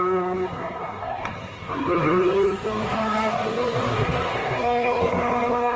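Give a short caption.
A muezzin's call to prayer (adhan) from a mosque loudspeaker.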